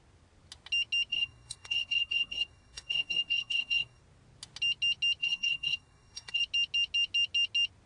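ImmersionRC Duo 5800 video receiver beeping as its button is pressed: six sharp clicks, each followed by a group of short, identical high beeps, the groups growing longer from about two beeps to about eight, as the receiver is stepped through its channels.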